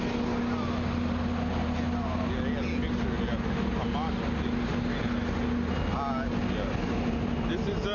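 Street traffic: a steady engine hum from idling road vehicles, with low voices in the background. A little after seven and a half seconds in comes a quick run of rising chirps.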